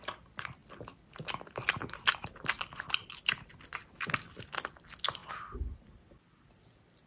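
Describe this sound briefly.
A pug chewing and smacking on hand-fed banana: a run of short, wet mouth clicks and smacks.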